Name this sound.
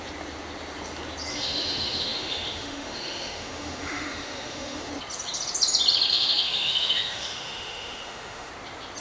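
songbird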